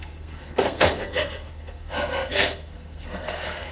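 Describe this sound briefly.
A woman sobbing.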